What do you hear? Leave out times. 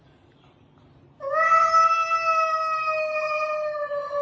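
A cat yowling in long, drawn-out wails.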